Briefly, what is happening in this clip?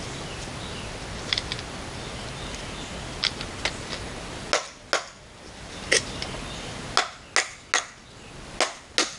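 A hammer tapping on the metal housing of an ECM condenser fan motor as it is lined up and reassembled.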